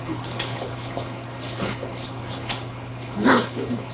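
A golden retriever and a beagle puppy playing, with claws clicking and scrabbling on a hardwood floor, and one of the dogs gives a short yelp about three and a half seconds in.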